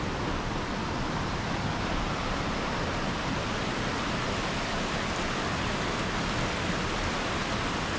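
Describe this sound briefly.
Steady rush of water from a waterfall, an even noise without pauses.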